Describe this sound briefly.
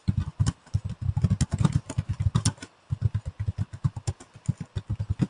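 Computer keyboard typing.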